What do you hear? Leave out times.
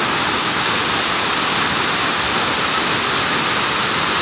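Waterfall pouring into a rocky pool: a steady, even rush of falling water.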